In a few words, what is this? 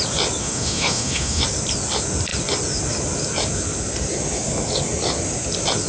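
insects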